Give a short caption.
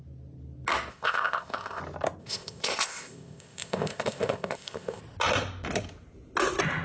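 Irregular clicks, taps and thunks of clear plastic food containers, lids and fridge bins being handled as produce is set into them.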